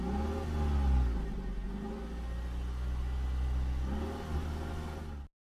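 An engine running with a deep rumble, its pitch rising and falling a few times, cutting off abruptly near the end.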